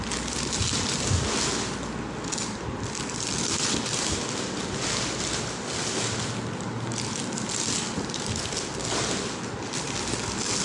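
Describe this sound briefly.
Irregular rustling and crinkling as sarees and their clear plastic wrappers are handled and shifted, in uneven bursts throughout.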